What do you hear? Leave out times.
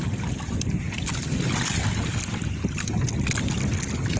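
Wind buffeting the microphone over the wash and slap of waves against a small outrigger boat at sea, a steady rushing noise.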